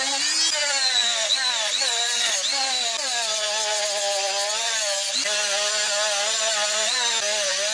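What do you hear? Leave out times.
Small electric power tool running continuously, its motor pitch wavering up and down irregularly as it is pressed against the work.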